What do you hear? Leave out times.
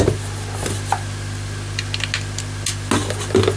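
Irregular small clicks and taps of metal screwdriver bits being pulled from and pushed back into a plastic bit holder and swapped in a cordless drill-driver.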